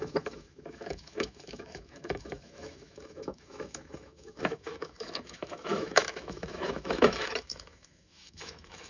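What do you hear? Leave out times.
Scratching and knocking as a rusty axe head is handled in a plastic tub.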